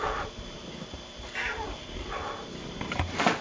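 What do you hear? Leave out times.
A house cat giving a series of short mews and chirps.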